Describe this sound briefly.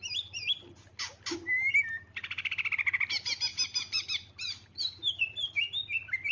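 Male greater green leafbird (cucak ijo) singing loudly: fast rattling trill phrases alternate with runs of short, sliding chirped whistles.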